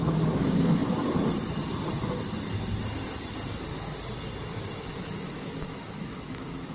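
Stadler GTW 2/6 (ATR 115) diesel railcar running past over a bridge. Its engine hum and running noise are loudest at first and fade steadily as it moves away.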